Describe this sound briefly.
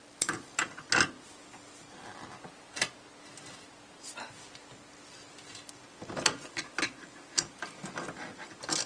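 Channel-lock pliers clicking and clinking on the large metal nut of a chrome sink drain pipe as it is worked loose: scattered, irregular metallic ticks that come in several clusters. The pipe is turning along with the nut instead of the nut coming free.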